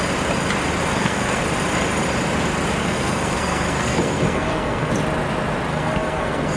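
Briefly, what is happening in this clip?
A train in a railway station, running with a steady low sound and hiss and no single sharp event standing out.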